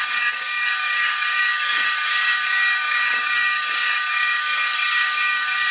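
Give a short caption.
Wood lathe spinning a post oak pen blank while a skew chisel cuts it, sped up so it comes through as a steady high hiss with a fixed whine of several tones and faint scattered ticks.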